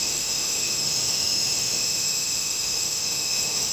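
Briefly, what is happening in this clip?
Small electric fixed-pitch RC helicopter (Hummingbird FP) spooling up.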